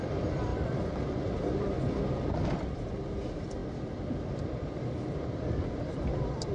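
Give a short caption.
Car driving: a steady low rumble of engine and road noise.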